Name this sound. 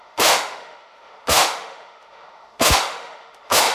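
pistol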